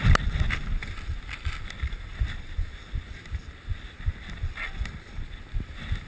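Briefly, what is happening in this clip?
Mountain bike ridden over snow, heard from a camera on the rider: an uneven rumble of the tyres and frame with wind buffeting the microphone, and a few sharp knocks as the bike goes over bumps.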